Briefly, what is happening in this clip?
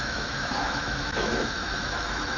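A pot of soup simmering on a gas stove, a low steady hiss.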